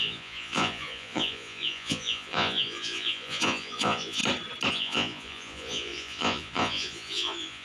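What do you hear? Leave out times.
Cleaver scraping the scales off a whole barracuda on a wooden chopping block.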